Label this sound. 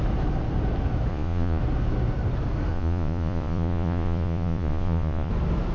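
traffic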